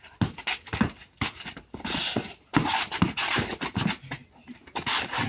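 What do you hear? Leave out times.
Young Doberman puppy panting and scuffling in play on concrete.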